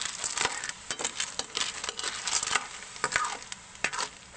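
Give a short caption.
Small freshwater snails in their shells being stirred in a steel wok with a metal spatula, the shells clattering and scraping against the pan in quick irregular clicks, over a steady sizzle from the tomato sauté.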